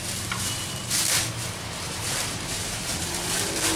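Clear plastic wrapping crinkling and rustling in several bursts as it is cut with a utility knife and pulled off a machine, the loudest burst about a second in.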